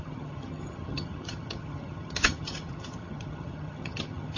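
Light clicks and taps of plastic makeup compacts and brushes being handled, with one sharper click about halfway through.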